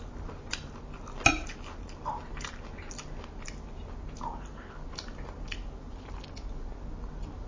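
Close-miked chewing of a Thai spicy squid salad, with scattered small clicks of a spoon and fork on the plate; the sharpest clicks come just after the start and about a second in.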